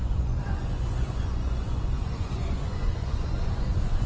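Steady low rumble of a car's engine and tyres while driving slowly on a paved street, heard from inside the cabin.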